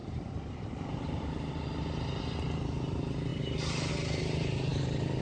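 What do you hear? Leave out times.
Outdoor traffic ambience.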